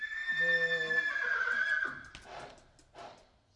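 A horse neighing: one loud, long whinny of about two seconds that holds a high pitch and then tails off.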